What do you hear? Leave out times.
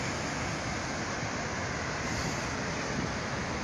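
Steady rushing noise of a debris flow, mud and rocks pouring down the valley after a cloudburst.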